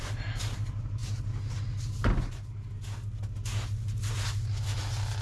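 Toyota Tundra's 4.7-litre V8 idling steadily, with one heavy thump of the truck door shutting about two seconds in.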